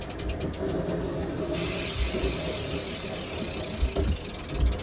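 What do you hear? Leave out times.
Rapid ratchet-like clicking over a steady rushing noise.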